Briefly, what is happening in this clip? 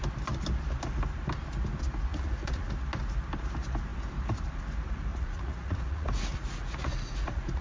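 Scattered small clicks and rattles of a screw being worked in by hand on the ignition key cylinder assembly under the steering column, with the keys jingling in the ignition, over a low steady hum.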